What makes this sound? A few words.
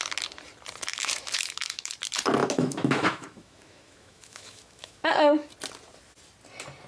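foil bag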